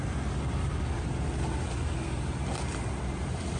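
Street traffic with motorbike engines passing, a steady low rumble, with a brief crackle about two and a half seconds in.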